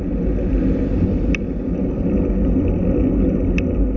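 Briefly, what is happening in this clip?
Steady wind and road rumble on a camera mounted on a moving road bicycle, with a few brief faint clicks.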